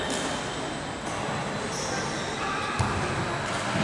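Echoing indoor volleyball game: background chatter of players and onlookers in a large gym, a few short high sneaker squeaks on the wooden floor, and two sharp smacks of the volleyball being hit, about three and four seconds in.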